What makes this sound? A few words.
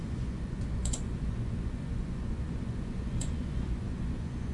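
computer mouse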